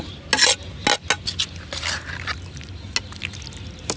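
Dishes and kitchen utensils being handled: a string of irregular sharp clinks and knocks, the loudest in the first second or so.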